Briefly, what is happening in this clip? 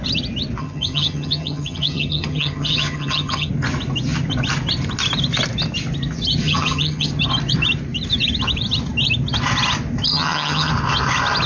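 A flock of baby chicks peeping continuously, a dense stream of short high cheeps, over a low steady hum.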